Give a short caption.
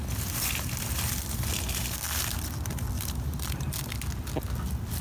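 Siberian Husky puppy gnawing on a twig among dry leaves: faint scattered crunches and crackles.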